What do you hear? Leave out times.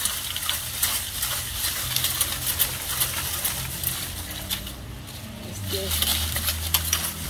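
Dry, dead leaves crackling and rustling as they are pulled and worked loose from a garden plant, a run of short crackles over a low rumble.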